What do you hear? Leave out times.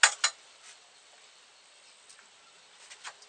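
Eggshell crackling and clicking as small fingers pick the shell off a hard-boiled egg, in irregular clusters of sharp clicks with short pauses between them.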